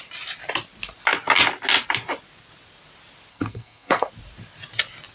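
Oracle cards being handled and a card laid face down on the tabletop: a quick run of clicks and taps over the first couple of seconds, then a few single taps.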